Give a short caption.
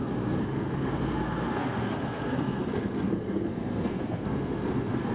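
Virgin Voyager diesel-electric multiple unit running into a station platform, its underfloor diesel engines giving a steady low hum.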